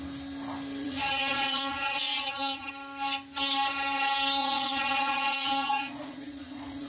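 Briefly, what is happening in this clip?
CNC router spindle running with a small end mill cutting into a wooden table leg.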